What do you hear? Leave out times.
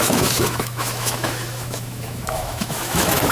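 Close handling noise.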